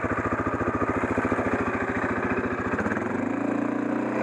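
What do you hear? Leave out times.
CFMOTO 500 quad's single-cylinder engine running while it drags a cut tree trunk on a tow strap over the ground.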